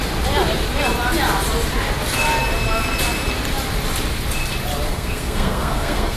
Hsinchu Station, Hsinchu City - Walking in the station
From the station platform, Through the underground road, Walk to the station exit